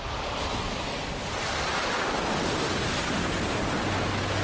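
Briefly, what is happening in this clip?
Jeep Wrangler driving through a muddy water crossing, its front tyre throwing up a rushing spray of water.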